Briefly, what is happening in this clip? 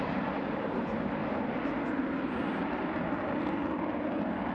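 Panavia Tornado GR4 jet with twin RB199 turbofans making a low pass.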